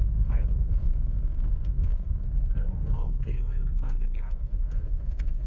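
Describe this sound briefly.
Inside a moving car: a loud, steady low rumble of engine and tyre noise as the car is driven slowly along streets.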